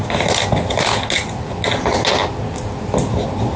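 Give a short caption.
Cardboard jigsaw puzzle pieces being picked through and handled: faint, scattered light clicks and rustles at irregular intervals.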